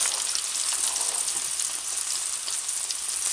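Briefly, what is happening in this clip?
T-bone steaks sizzling on perforated aluminium grill trays: a dense, steady frying hiss.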